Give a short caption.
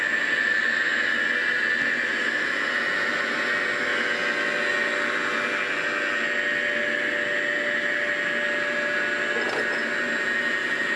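CNC mill boring a cylinder bore in an aluminium Lotus 910 engine block.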